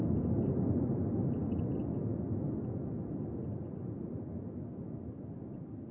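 A dense, deep rushing rumble with no clear pitch that slowly fades out, with faint scattered ticks high above it.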